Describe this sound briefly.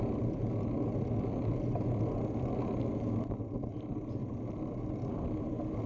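Wind rushing over a handlebar-mounted action camera's microphone as a bicycle rolls along the pavement, with a steady low tyre hum.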